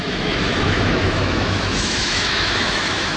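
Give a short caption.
ČD class 242 (Škoda 73E) electric locomotive and its passenger coaches passing close by on the rails.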